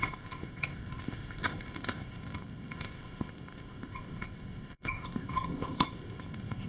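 Siamese cat feeding from a glass bowl: faint, irregular small clinks and taps against the glass, with soft chewing.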